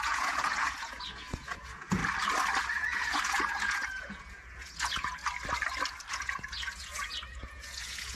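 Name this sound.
water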